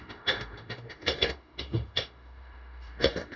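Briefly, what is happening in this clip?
Small metal parts of a vintage balance scale clicking and clinking irregularly as they are handled and fitted together during reassembly.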